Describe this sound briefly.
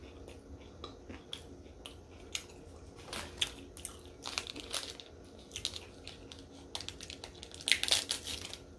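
Close-miked chewing and biting of sushi.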